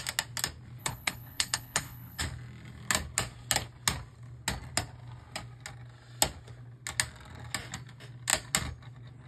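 Two Beyblade Burst spinning tops, Orpheus O2 and another top, clashing in a plastic stadium: irregular sharp clacks as they knock together, a few per second, over a low steady hum.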